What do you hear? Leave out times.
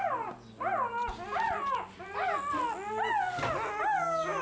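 Newborn Doberman puppies crying without a break.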